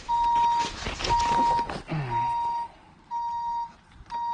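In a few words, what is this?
reversing beeper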